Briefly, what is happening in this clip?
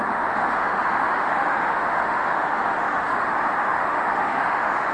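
Woodland ambience: a steady, even rush of background noise.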